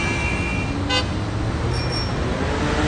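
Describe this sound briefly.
Road traffic noise with two long, steady horn blasts.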